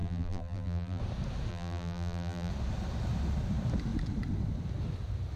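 Wind buffeting the microphone of a kayak-mounted action camera, a heavy rumble, over the wash and hiss of shallow breaking surf foaming around the hull.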